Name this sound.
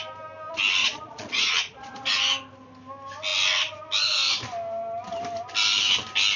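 parakeet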